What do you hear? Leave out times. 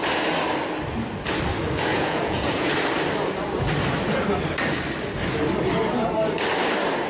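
Squash ball being hit by racquets and smacking off the court walls in a rally.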